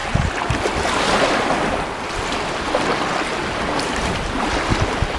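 Water waves washing and splashing, a steady rushing hiss that rises and falls in slow swells.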